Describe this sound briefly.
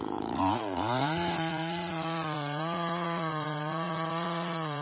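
Gasoline two-stroke chainsaw cutting through a felled tree trunk.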